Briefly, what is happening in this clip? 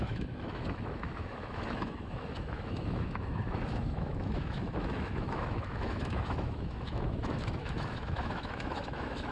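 Wind buffeting the microphone of a camera on a moving bike, a steady heavy rush, with frequent short rattles and knocks from the bike over rough ground.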